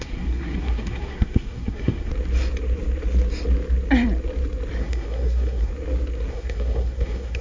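Wind rumbling on the microphone of a bicycle-mounted camera as the bike rolls along a paved road, with a steady hum and scattered small rattles from the ride. About halfway through, a short squeal drops quickly in pitch.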